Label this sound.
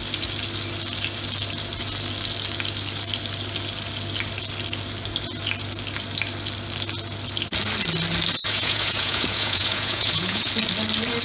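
frying food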